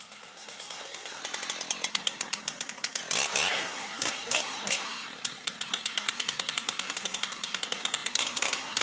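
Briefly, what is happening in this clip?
Husqvarna 3120 two-stroke chainsaw with a 50-inch bar cutting the back cut in a large pine trunk.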